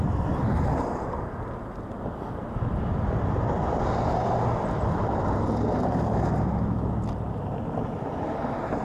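Wind rushing over the microphone with road rumble from a Hiboy S2 Pro electric scooter's solid tyres while riding. It swells louder about half a second in and again around three and a half to six and a half seconds in.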